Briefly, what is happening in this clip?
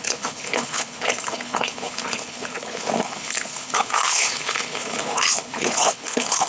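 Bites and chewing of deep-fried Japanese curry bread (karē pan), the crumb-coated crust crunching with each bite.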